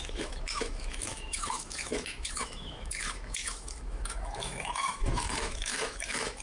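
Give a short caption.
Close-up crunching and chewing of hard ice cubes in the mouth: rapid, dense crunches.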